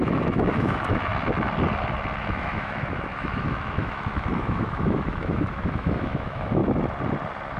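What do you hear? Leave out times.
Airbus AS350 helicopter sitting on snow with its rotor turning, running steadily with a rapid rotor beat over the engine's sound.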